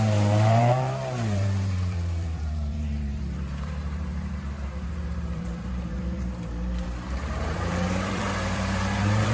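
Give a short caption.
A Niva 4x4's engine revving as it drives off-road.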